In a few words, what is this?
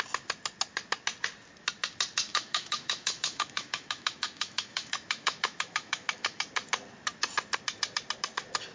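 bamboo chopping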